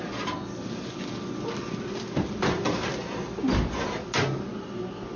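A few knocks and clanks of a metal baking pan and wire rack being lifted out of an oven and set down on the stovetop, the loudest about four and a half seconds in.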